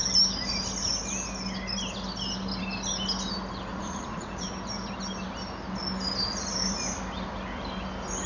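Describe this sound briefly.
Several songbirds singing together.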